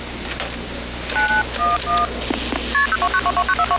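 Touch-tone telephone keypad being dialled: a few separate dual-tone beeps, then a quick run of short beeps near the end, with clicks from the keys and handset.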